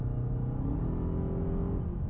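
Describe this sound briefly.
Dodge Charger Hellcat's supercharged V8 and road noise heard inside the cabin at highway speed, with the engine note rising several times as the car accelerates.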